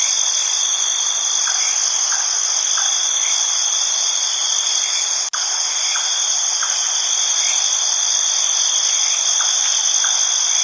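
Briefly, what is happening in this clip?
Steady chorus of crickets and other insects, several high trilling layers running at once, with faint short chirps scattered through.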